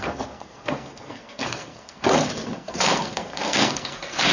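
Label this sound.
footsteps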